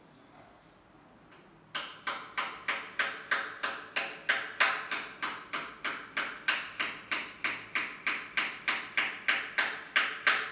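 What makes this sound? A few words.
hammer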